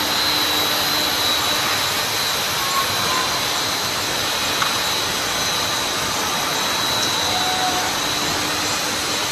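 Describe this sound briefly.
Steady factory machinery noise from a running rubber hose extrusion line.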